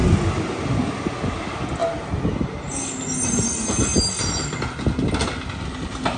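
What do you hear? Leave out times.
Rear-loader garbage truck (Freightliner M2 with a McNeilus packer body) moving off.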